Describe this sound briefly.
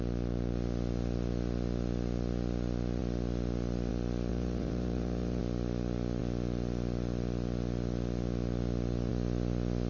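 Steady electrical hum with a stack of buzzing overtones, unchanging throughout.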